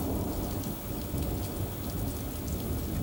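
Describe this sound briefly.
Steady rain hissing, with thunder.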